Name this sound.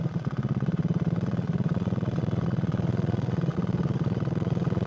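ATV engine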